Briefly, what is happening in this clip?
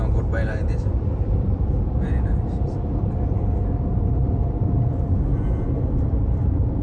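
Road and engine noise heard inside a car's cabin while driving at highway speed: a steady low rumble.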